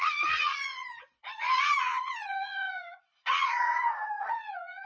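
Small dog howling: three long howls in a row with short breaks between them, each sliding down in pitch at the end.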